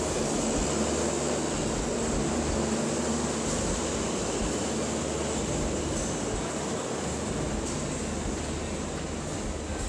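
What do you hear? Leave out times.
Broad-gauge passenger train of new INKA coaches rolling slowly past, steady rumble of wheels and coaches.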